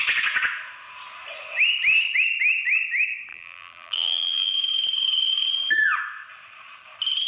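Common iora (sirtu) lure calls: a harsh, noisy chatter at first, then a quick run of about five short rising-and-falling notes, then two long, steady high whistles, the first dropping sharply in pitch at its end.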